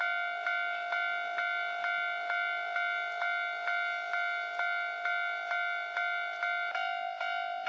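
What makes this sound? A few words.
level crossing bell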